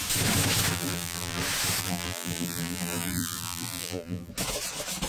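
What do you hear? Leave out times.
Cloth rubbed by hand over the wooden surface of a cabinet, working in a hardwax oil finish: a continuous rubbing hiss that swells and fades with the passes.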